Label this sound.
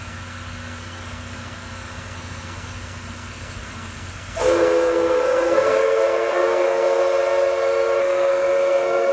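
steam whistle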